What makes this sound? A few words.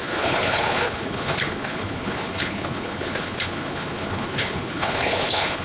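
bird bathing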